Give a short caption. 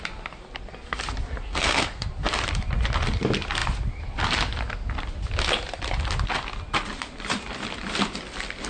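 Plastic wrapping crinkling and rustling irregularly as coilovers are handled and pulled out of their bags in a cardboard box.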